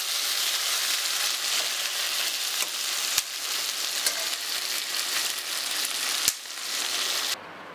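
Shallots and chopped tomato frying in oil in a steel pan, a steady sizzle broken by a few sharp clicks. The sizzle stops abruptly near the end.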